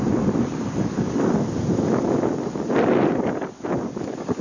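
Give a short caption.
Wind buffeting the microphone.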